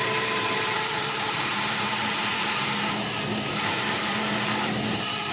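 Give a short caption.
Vertical bandsaw running with a steady motor hum, its blade cutting through a square aluminium tube.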